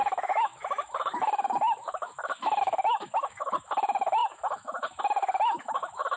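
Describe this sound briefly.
White-breasted waterhen calling.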